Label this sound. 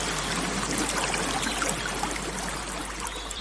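stream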